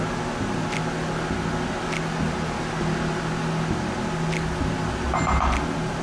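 Steady low machine hum in the room, with a few faint clicks.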